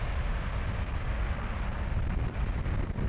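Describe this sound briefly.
Steady, loud rumble of CSX diesel locomotives hauling a freight train across a railroad overpass, mixed with cars passing on the road below. The low end is heavy and sounds overloaded.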